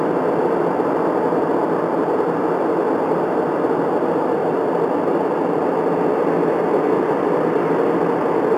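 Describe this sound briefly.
Airliner cabin noise in flight: jet engine and airflow heard from inside the cabin as a steady, even rushing noise that does not change.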